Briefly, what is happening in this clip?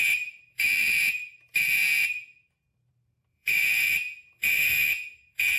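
Gentex fire alarm horn strobe sounding in the temporal-3 evacuation pattern.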